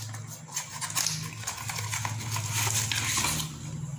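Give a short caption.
Cardboard box and plastic wrapping crinkling and rustling as a selfie-stick tripod is pulled out of its packaging.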